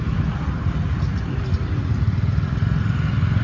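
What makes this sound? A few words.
motor vehicle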